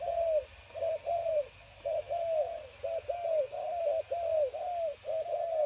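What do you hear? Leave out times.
Spotted doves of the Malaysian strain cooing: a long run of quick, repeated coo phrases.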